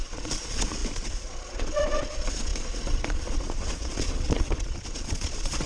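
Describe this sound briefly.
Mountain bike clattering down a rough, rocky trail: a steady rumble of wind over the camera microphone with many quick knocks and rattles from the bike over stones and roots.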